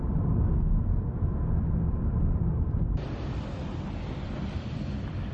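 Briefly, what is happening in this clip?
Steady low rumble of road and engine noise heard from inside a moving taxi.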